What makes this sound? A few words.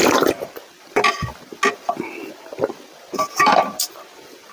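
drinking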